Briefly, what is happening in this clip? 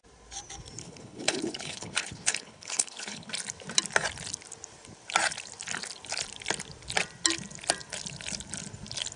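Camp cooking: faint steady background.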